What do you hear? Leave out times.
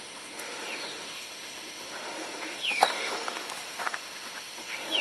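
Footsteps on a gravel trail at a walking pace.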